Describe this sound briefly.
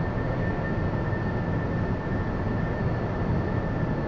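A fully automated metro train stands at an underground platform with a steady hum and whine of running equipment.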